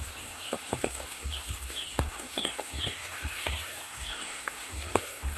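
Steady rain hiss with scattered sharp drip ticks and low thuds of footsteps. Through the middle a chicken gives short falling cheeps, about two a second.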